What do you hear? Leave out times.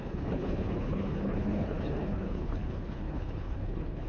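Steady city street traffic noise heard from a moving bicycle, with wind rumbling on the microphone.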